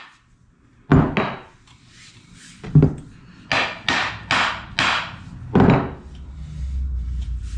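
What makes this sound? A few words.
hammer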